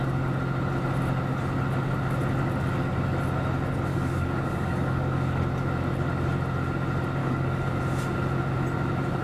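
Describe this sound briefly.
Series 85 diesel express train running at speed, heard from inside the front car: a steady low drone of its Cummins diesel engines and wheels on rail, with a faint steady high tone over it.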